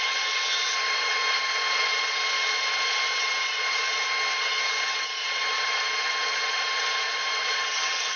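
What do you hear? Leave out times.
12-inch disc sander running steadily with a whine while a template's outside curve is sanded against the disc.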